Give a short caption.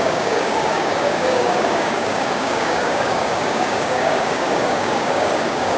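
Heavy tropical downpour: a dense, steady hiss of rain falling on wet ground, standing floodwater and buildings.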